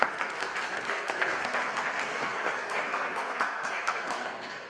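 Audience clapping, breaking out suddenly and dying away near the end.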